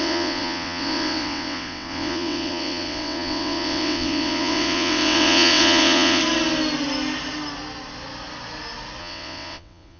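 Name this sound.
quadcopter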